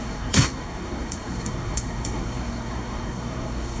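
Small objects being handled while a plastic hand mirror is picked up: one sharp knock about half a second in, then four light clicks over the next two seconds, over a low room hum.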